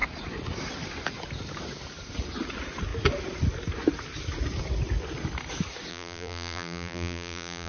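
Ponies feeding on loose hay, with faint rustling, crunching and scattered small crackles as they pull at it and chew, over a low rumble on the microphone.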